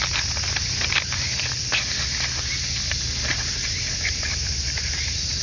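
Light clicks and rustles of a cardboard matchbox being handled and a wooden match drawn out, then a single sharp strike of the match against the box near the end, over a steady high hiss.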